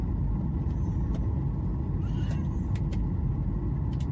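Steady low rumble of a Boeing 737-800's CFM56 engines and the airflow, heard inside the cabin toward the rear during the descent on approach. A few faint light clicks sound through it.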